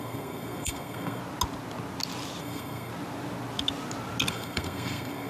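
A handful of faint, isolated computer keyboard keystrokes, typed slowly one at a time with pauses between them, over near silence.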